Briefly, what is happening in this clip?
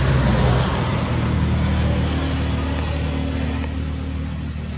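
A motor vehicle driving past.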